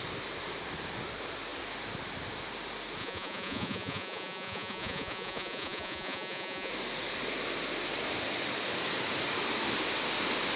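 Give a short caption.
Waterfall rushing.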